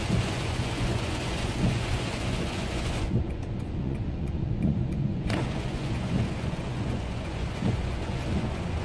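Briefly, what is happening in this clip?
Heavy rain beating on a car's windscreen and roof as it drives, with a constant low rumble underneath.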